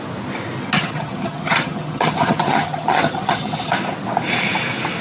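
A run of small clicks and taps, about a dozen over three seconds, from things being handled close to the microphone, then a brief hiss near the end.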